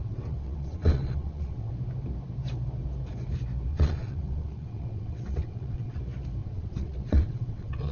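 Hand cross-stitching on 25-count Lugana evenweave fabric: a needle and thread worked through the taut cloth with a scratchy rub, and three sharp taps about three seconds apart. A faint rasp of thread comes near the end, over a low steady hum.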